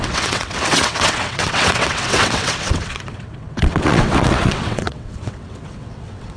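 Clear plastic shirt bags crinkling and rustling as they are handled, in two spells with sharp knocks at the start and about three and a half seconds in, then much quieter.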